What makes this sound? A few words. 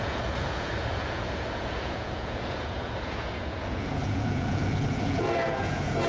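freight train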